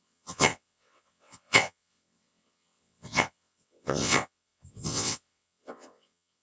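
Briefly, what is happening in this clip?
Large chef's knife chopping cauliflower on a wooden cutting board: about a dozen irregular chops.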